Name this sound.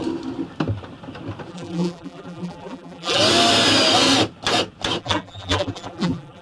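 cordless drill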